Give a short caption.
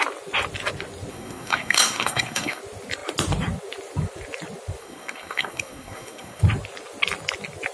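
A cat eating chicken from a bowl close up: irregular chewing and licking clicks.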